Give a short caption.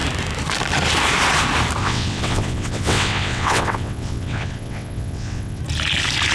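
Hands digging and sweeping through dry, gritty dirt and sand in a plastic tub: a sandy rustling hiss that comes and goes, with scattered sharp clicks of grit and small lumps.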